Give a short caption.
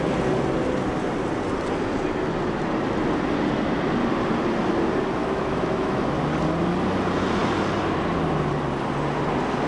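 Heavy military vehicles driving past at close range: diesel engines of a wheeled backhoe loader and armored vehicles, the engine note rising and falling again and again as they accelerate and shift gears.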